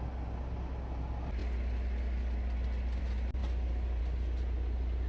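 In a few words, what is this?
concrete truck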